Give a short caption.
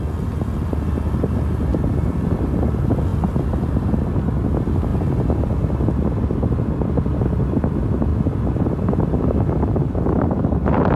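Car driving slowly, a steady low road and engine rumble, with wind rushing over the microphone.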